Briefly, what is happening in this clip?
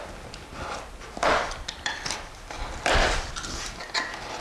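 Rummaging in a cardboard box of hydraulic cylinders: cardboard rustling and scraping with irregular knocks as the heavy parts are shifted and lifted.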